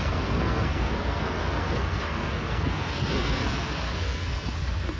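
Steady wash of sea surf breaking on the beach, with wind buffeting the microphone.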